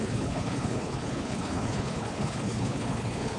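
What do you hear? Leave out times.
DMS 5-axis CNC router running: a steady low hum with a faint high whine, holding level throughout.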